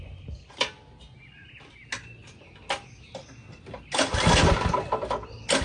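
Predator 212 single-cylinder four-stroke engine on a Coleman mini bike being pull-started: two hard yanks of the recoil cord near the end, each turning the engine over for about a second without it catching, after a few light clicks.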